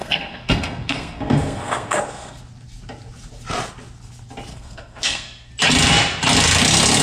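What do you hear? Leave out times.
Electric arc welder laying three short welds on a steel truck frame bracket, each a steady crackling hiss.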